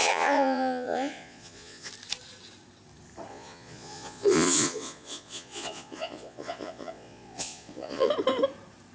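A baby's wordless vocalizing: a drawn-out babbling sound that wavers in pitch at the start, a loud short shout about four seconds in, then smaller babbling noises. Toward the end, her hands grab and rub the camera.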